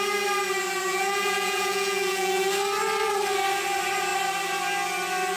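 Eachine Blade 185 mini FPV quadcopter's brushless motors and propellers whining steadily in flight, the pitch rising briefly about two and a half seconds in, then settling back.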